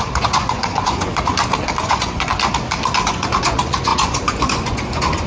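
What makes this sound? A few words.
horse hooves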